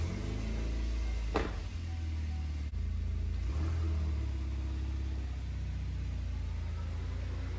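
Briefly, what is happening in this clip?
A Chevrolet Camaro's engine starting.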